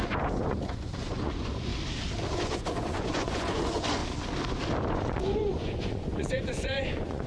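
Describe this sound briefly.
Wind rushing over a moving camera's microphone while riding downhill on a snowboard, with the scrape of board edges on groomed snow swelling now and then as the rider carves.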